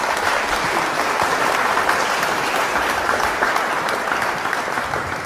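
A crowd applauding: dense, steady clapping that eases off slightly near the end.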